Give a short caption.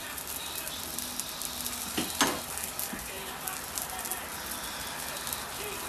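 Pupusas sizzling and crackling on a hot flat-top griddle.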